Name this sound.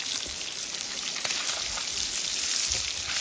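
frying oil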